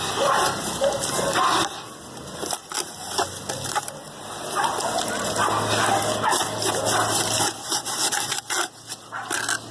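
Mason's trowel stirring and scraping wet cement-and-sand mortar in a gourd bowl, with irregular scraping clicks. A few short high-pitched cries come through at times.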